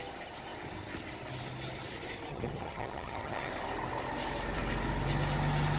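Diesel engine of a concrete mixer truck with a pump boom running as the truck pulls out and drives off, getting louder through the second half.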